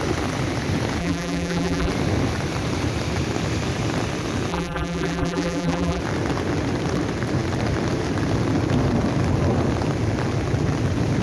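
Steady rain falling on the ground and vegetation: a constant hiss of many small drop impacts.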